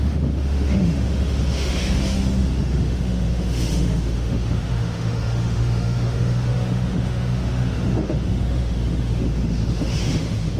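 A bus engine running steadily under way, heard from the driver's cab, over constant tyre and road noise on a wet road. Three short hissing whooshes come as oncoming vehicles pass close by on the wet road.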